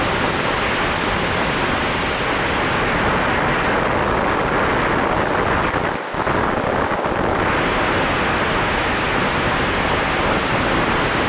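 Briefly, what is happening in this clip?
Steady, loud rush of wind over the onboard camera's microphone mixed with the propeller of a flying RC model Maule plane, with a faint steady tone underneath.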